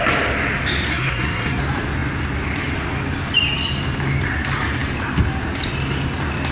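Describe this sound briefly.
Badminton rally: sharp racket strikes on the shuttlecock at irregular intervals, with brief shoe squeaks on the court floor. Behind them is the steady chatter of many people in a large hall.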